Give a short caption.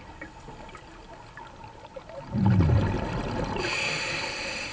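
Scuba diver breathing through a regulator underwater.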